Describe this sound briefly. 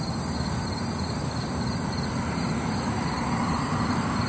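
Steady high-pitched chorus of night insects.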